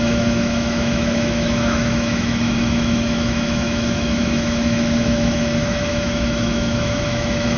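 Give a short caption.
Steady hum of large machinery idling: a low rumble under several held, unwavering tones.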